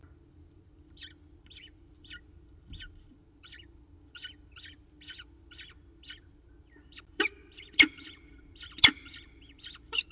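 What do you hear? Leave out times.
Downy peregrine falcon chick begging at a feeding.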